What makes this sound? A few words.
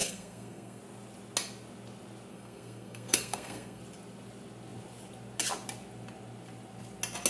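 spoon and pot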